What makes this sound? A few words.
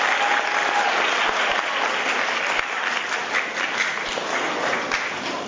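audience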